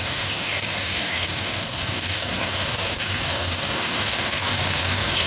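Flour-dredged chicken deep-frying in a pan of hot oil: a steady sizzle with fine crackling.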